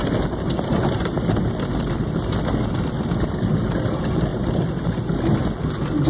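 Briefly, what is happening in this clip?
Vehicle driving slowly over a rough dirt track through woods: engine hum mixed with the rumble and crunch of tyres on dirt.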